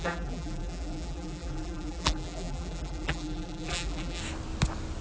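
A few light taps of a stylus on a tablet's glass screen, spaced about a second apart, over a faint steady hum.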